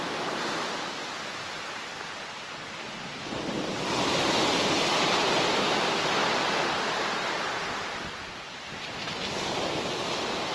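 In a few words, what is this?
sea waves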